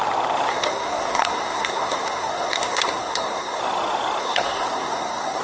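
Steady outdoor background hiss with a faint high steady tone that stops about four and a half seconds in, broken by about nine sharp clicks, the loudest about one and two and a half seconds in.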